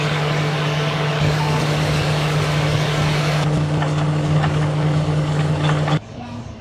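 Metal lathe running with a steady motor hum, a brass workpiece spinning in the chuck, with the hiss of a hand file working the turning brass for the first few seconds. The sound cuts off suddenly about six seconds in.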